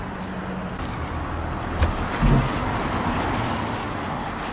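Car striking a cyclist at a crossing, heard over steady street traffic noise: a sharp knock about two seconds in, then a heavier low thud half a second later as the bicycle and rider go down.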